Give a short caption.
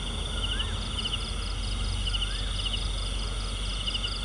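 Outdoor rural ambience: a steady, fast-pulsing insect chorus.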